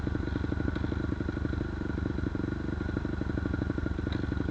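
Dirt bike engines idling, a steady rapid putter with no revving.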